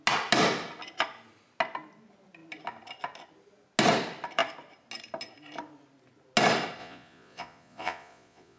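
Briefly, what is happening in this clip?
Hammer blows on a steel punch set against the outer race of a crankshaft bearing, driving the bearing into a Stihl 041 chainsaw's crankcase.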